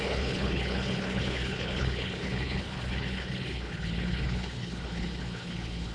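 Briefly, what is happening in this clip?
John Deere Gator utility vehicle's engine running at low speed, a steady low hum that slowly fades as the vehicle drives away.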